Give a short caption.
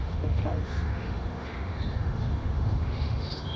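Wild birds calling and singing, short high chirping phrases scattered throughout, over a low steady rumble.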